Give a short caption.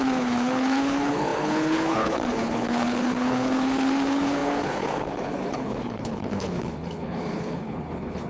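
Car engine, heard from inside the cabin, accelerating hard from a standstill.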